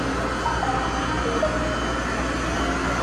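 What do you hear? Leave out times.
Several robot vacuum cleaners (iRobot Roombas, a Eufy, a Shark and a Lubluelu) running at once on carpeted stair treads, a steady whirring hum of motors and brushes.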